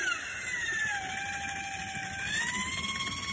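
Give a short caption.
Corded drill spinning a dryer-vent cleaning brush on extension rods inside the vent duct, its motor whine rising and falling in pitch as the speed changes.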